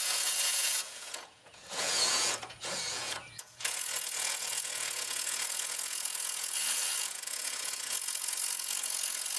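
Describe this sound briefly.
Electric drill driving the Wood-Mizer LT15 sawmill's hand-crank log winch through a socket adapter, winding in the cable to haul a pine log up the loading ramps.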